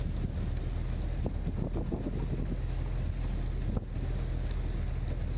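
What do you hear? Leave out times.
Fishing boat's engine droning steadily under a wash of wind on the microphone and water splashing along the hull, with a few brief knocks.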